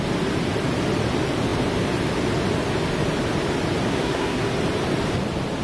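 Fast, muddy river water rushing through rapids and under a bridge: a steady, even rush of water.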